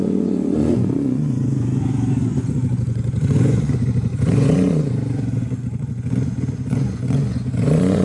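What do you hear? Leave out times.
Scooter engine converted into a home-built 250cc L-twin, revving again and again, its pitch rising and falling with each blip of the throttle.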